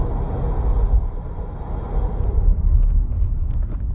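Low, uneven rumble of a van heard from inside its passenger cabin: road and engine noise, with a few faint clicks.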